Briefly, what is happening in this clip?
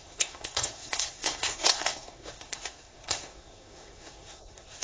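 Small paper sachets of baking powder being torn open and crinkled over a mixing bowl.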